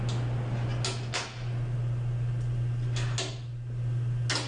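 A few sharp metal clicks and clinks of hand tools and fittings as the cooler lines are loosened and taken off an automatic transmission, over a steady low hum.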